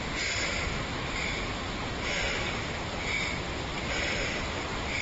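A freediver's heavy recovery breathing right after a long breath-hold swim: about three slow breath cycles, each a fuller inhale followed by a softer exhale.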